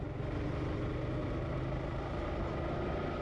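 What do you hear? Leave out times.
Suzuki Gixxer's single-cylinder engine through its stock exhaust, running at low road speed. Its note rises and falls gently with small throttle changes.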